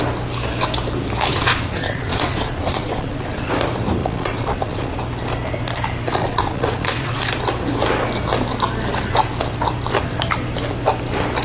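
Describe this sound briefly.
Close-miked chewing and crunching of food eaten by hand, with many sharp crunchy bites.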